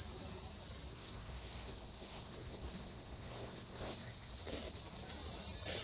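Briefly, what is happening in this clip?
Steady insect chorus, a continuous high-pitched shrill drone at an even level throughout.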